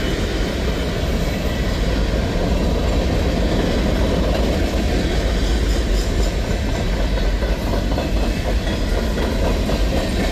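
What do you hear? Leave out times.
Tank cars and covered hoppers of a freight train rolling past close by: a steady, loud rumble and rattle of steel wheels on the rails.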